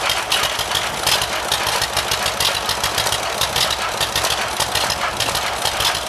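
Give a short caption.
1935 John Deere Model B tractor's two-cylinder engine running steadily, with rapid, even firing beats.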